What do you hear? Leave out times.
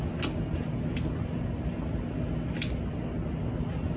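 Caulking gun being worked while sealing a window frame.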